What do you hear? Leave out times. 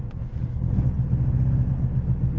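VW Beetle's air-cooled flat-four engine running shortly after a cold start, heard from inside the cabin while the car is driven slowly; a steady low rumble that wavers a little with the throttle.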